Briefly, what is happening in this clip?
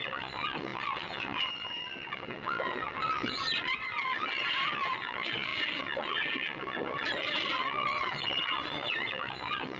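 Many birds calling together in a busy, continuous chorus of short chirps.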